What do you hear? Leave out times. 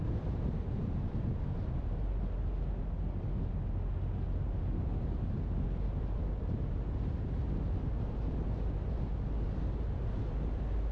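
Steady rushing noise of a car driving along a road, heaviest at the low end: wind blowing over the microphone mixed with road and engine noise.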